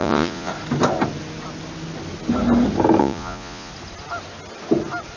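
Geese honking several times, with a loud honk near the end. A few sharp knocks and rattles in the aluminium boat in the first second or so.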